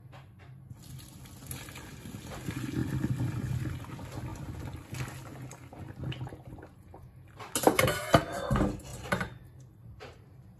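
Hot water pouring from a stainless saucepan through a mesh sieve as boiled samphire is drained, a steady wash for a few seconds. About eight seconds in comes the loudest part, a quick run of metal clattering and splashing as the last of the pan is tipped out.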